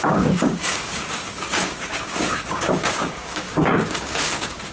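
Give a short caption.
Golden retriever puppies play-fighting.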